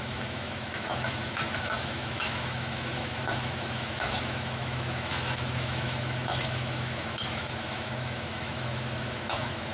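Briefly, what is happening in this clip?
Jackfruit koftas deep-frying in hot mustard oil in a kadai: a steady sizzle with scattered sharp pops, and a spatula stirring them in the pan.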